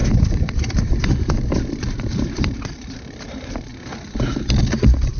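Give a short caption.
Cyclocross bike ridden over rough ground: a low, uneven rumble of wind and tyres with many sharp rattling clicks and knocks from the bike.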